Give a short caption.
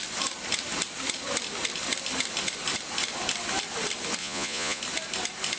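Screw-making machinery running: a fast, regular mechanical clatter of repeated metal strokes.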